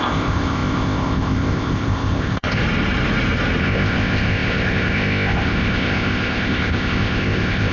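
Bolognese sauce sizzling and simmering in the pan on the cooktop: a steady, even hiss with a momentary dropout about two and a half seconds in.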